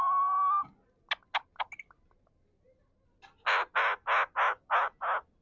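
Alexandrine parakeets calling: one drawn-out, wavering call for about a second, a few short sharp chirps, then a run of six harsh squawks at about three a second.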